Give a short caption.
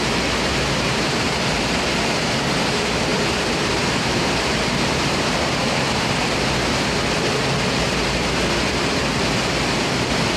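Steady, even rushing of water running in an indoor atrium's rock stream and pond water feature, with no other events.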